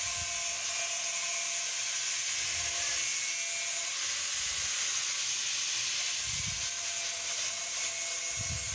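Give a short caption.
Electric angle grinder smoothing the freshly cut rim of a plastic paint bucket: a steady high whine with the disc rubbing against the plastic.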